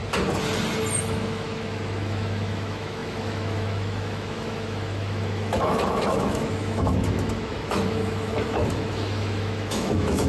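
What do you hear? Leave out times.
Dahlih MCV-1350 vertical machining center's arm-type automatic tool changer cycling over a steady machine hum, with a series of clunks and knocks as the arm swings and swaps tools.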